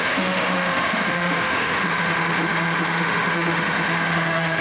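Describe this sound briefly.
1972 Johnson 6 hp two-stroke twin outboard running with its lower unit in a barrel of water.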